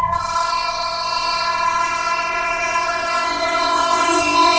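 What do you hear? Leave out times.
WAP-7 electric locomotive sounding one long horn blast as it approaches, growing steadily louder.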